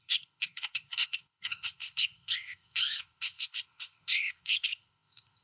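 Long-tailed shrike (cendet) singing fast, a varied run of harsh chattering notes mixed with arched whistles at several notes a second, breaking off about four and a half seconds in.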